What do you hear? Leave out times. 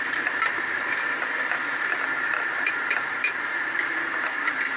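Small metallic clinks and ticks of bolts and a hand tool as steel brackets are fitted to a radiator and its electric cooling fan.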